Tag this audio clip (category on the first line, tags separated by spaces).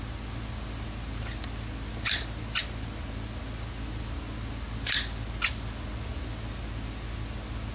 Sound effects > Objects / House appliances
snip stationary scissors scissor sharp